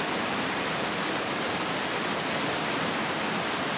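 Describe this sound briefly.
Steady rush of a creek's water pouring over small cascades and rock ledges, an even hiss that does not change.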